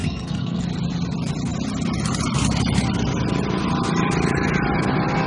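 Road-traffic noise: motorcycle and car engines with a steady low rumble. It grows a little louder toward the end, where a steady engine note comes in about four seconds in.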